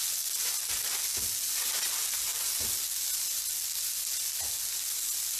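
Beef steak and a mushroom-and-onion garnish frying in two pans on a stovetop: a steady sizzle, with a few faint knocks.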